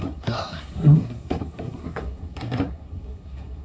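Knocks and clatter from couch sections being handled and pushed together during assembly, with a short scrape and one heavier thump about a second in.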